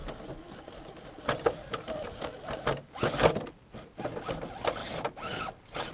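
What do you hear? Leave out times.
Axial SCX10 RC rock crawler's electric motor and gears whirring in short, uneven bursts, with its tyres and chassis knocking and scraping on the rocks as it crawls up the boulders.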